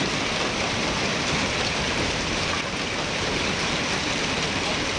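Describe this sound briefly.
Heavy rain mixed with hail pelting a street and parked cars: a steady, dense hiss.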